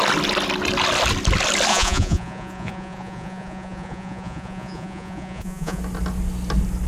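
A released largemouth bass splashing at the water's surface for about two seconds. Then the steady low hum of a bass boat's electric trolling motor, with a few faint clicks.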